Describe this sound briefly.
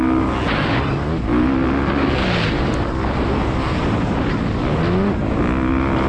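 Motocross dirt bike engine revving up and down over and over, its pitch climbing and falling as the throttle is worked around the track.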